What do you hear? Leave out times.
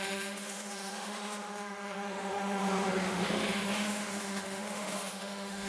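A pack of four-cylinder stock cars racing on a short oval, their engines running hard and steadily as the field laps.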